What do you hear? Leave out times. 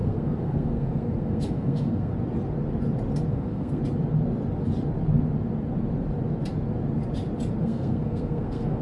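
Jet airliner cabin noise at cruise, heard beside the wing-mounted turbofan engine: a steady, even rumble and rush of engine and airflow, deep in pitch with a faint underlying hum. A few faint small ticks are scattered through it.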